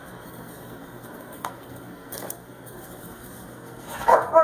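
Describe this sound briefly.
German Shepherd puppies playing, with scattered short barks and yips and a few knocks.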